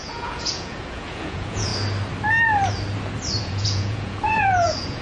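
Young tabby kitten meowing twice, two short, soft, thin mews about two seconds apart, each dropping in pitch at the end.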